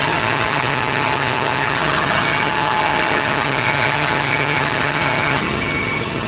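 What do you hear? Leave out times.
Diesel engines of asphalt-paving machinery (a tandem roller and a tracked paver) running steadily.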